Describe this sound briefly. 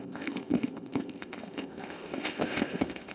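Scattered light clicks and taps, irregular and close to the microphone, from handling a short winter ice-fishing rod while jigging a spoon through the hole.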